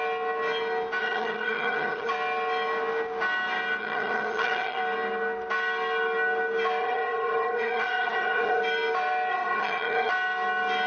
Staré Mesto, Slovenská republika - The Bells of Blumental church